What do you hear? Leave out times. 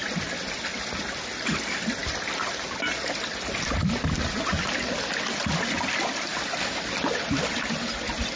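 Shallow mountain stream trickling over rocks, a steady hiss of running water, with occasional small splashes and knocks from gloved hands working in the water.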